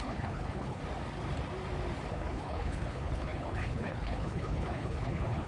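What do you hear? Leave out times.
Diesel engine of an open-top double-decker tour bus running while the bus stands, heard from the open upper deck with street noise.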